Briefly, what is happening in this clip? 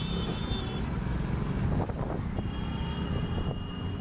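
Street traffic running steadily, with vehicle horns tooting.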